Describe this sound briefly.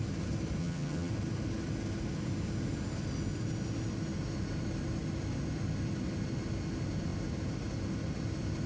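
Jet airliner cabin noise on the landing approach.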